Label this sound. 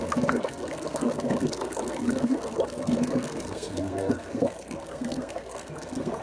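sink drain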